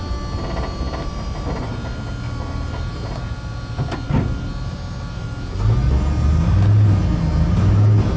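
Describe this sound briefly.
A truck driving through a parking garage: a low engine rumble that swells and eases.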